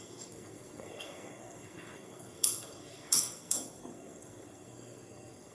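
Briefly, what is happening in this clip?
Glass stirring rod clinking against the inside of a glass beaker as a liquid mixture is stirred: about six sharp clinks, spaced unevenly.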